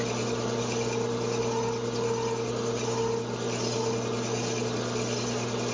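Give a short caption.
Sunnen honing machine running with a steady motor hum, its oiled stones grinding inside the bore of a 1979 Suzuki TS125 cylinder as the cylinder is worked back and forth over the mandrel by hand. The bore is being honed out to size for the piston clearance.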